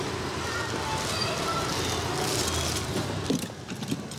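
Road traffic: motor vehicle engines running with a steady low rumble.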